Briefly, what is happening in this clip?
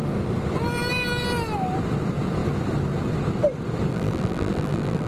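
Steady low drone inside the cabin of a four-engined jetliner on its landing approach: engine and airflow noise heard from a window seat over the wing.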